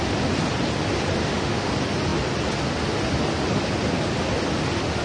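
Steady roar of rushing water from the Bhagirathi river in spate, a swollen, muddy mountain torrent in flood after heavy rain.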